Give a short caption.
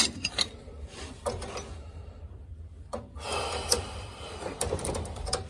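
Hand work with a pipe wrench on a gas boiler's gas pipe and valve: scattered metal clicks, scrapes and knocks, with a few louder thumps spread through.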